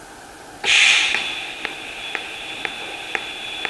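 A TIG welding arc on stainless steel strikes about a second in with a burst of hiss, then runs as a steady hiss with a thin high whine. A sharp tick every half second marks the current switching between 120 amps peak and 30 amps background, pulsing at one pulse per second.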